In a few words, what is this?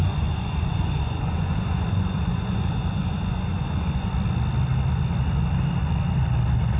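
cricket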